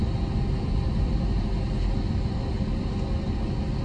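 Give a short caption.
Airbus A321's IAE engines running at taxi thrust, heard inside the cabin as a steady low rumble with faint steady tones above it, as the airliner rolls slowly along the taxiway.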